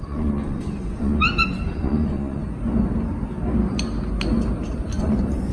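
A pet monkey gives one short, rising squeak about one and a half seconds in, over a steady low rumble, with a few light clicks later on.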